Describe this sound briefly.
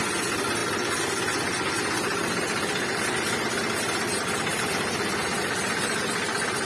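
Diesel farm tractor engine running steadily with a rattling clatter as the tractor drives along a dirt track.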